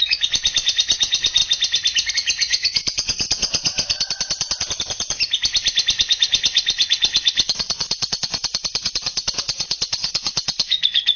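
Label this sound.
lovebird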